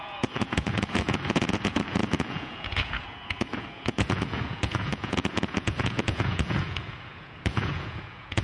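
Fireworks going off: a dense, rapid run of sharp pops and reports from aerial shells and ground effects starting about half a second in, thinning out after several seconds, then a few separate louder bangs near the end.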